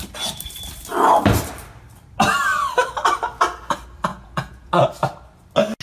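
A pug snorting and snuffling in short bursts, with scattered sharp clicks and knocks.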